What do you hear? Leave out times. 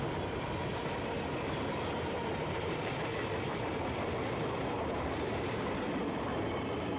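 Container wagons of a freight train rolling past with clattering wheels.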